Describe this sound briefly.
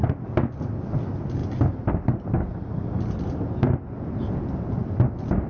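Aerial fireworks display.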